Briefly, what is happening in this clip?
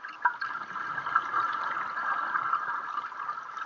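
Scuba diver breathing through a regulator underwater: a short hiss of each inhalation.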